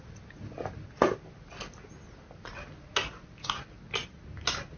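A person chewing a mouthful of food with the mouth closed: faint, soft crunches, about two a second.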